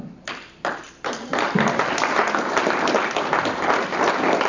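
Audience applauding: a few scattered claps at first, swelling into full, steady applause about one and a half seconds in.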